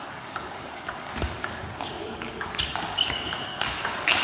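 Celluloid table tennis ball clicking back and forth off the players' bats and the table in a fast rally, a few clicks a second. A louder burst of noise comes near the end.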